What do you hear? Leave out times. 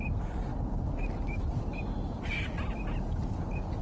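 Ducks calling.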